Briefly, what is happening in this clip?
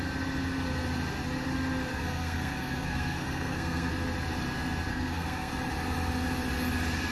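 Diesel engines of heavy earthmoving machinery running steadily under work, with a deep rumble and several held whining tones that waver slightly in pitch.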